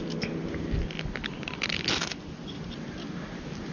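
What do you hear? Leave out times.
Ferro rod scraped with a steel striker to throw sparks.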